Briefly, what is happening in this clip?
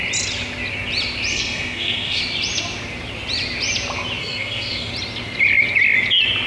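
Small birds chirping and twittering.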